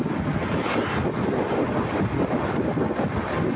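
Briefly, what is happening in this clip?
Wind buffeting the microphone of a moving motorcycle: a steady, loud rush, with road and engine noise underneath.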